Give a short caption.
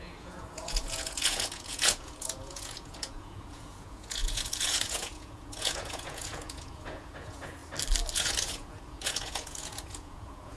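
2021 Panini Phoenix football card packs' foil wrappers being torn open and crinkled by hand, one pack after another.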